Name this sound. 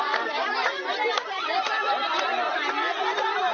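women's voices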